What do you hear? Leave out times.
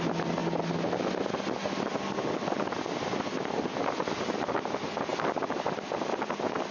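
Sterndrive engine of a 2005 Seaswirl Striper 2101 running under throttle as the boat comes up onto plane, mixed with wind on the microphone.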